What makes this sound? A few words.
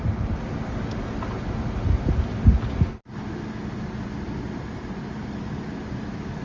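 ambient hum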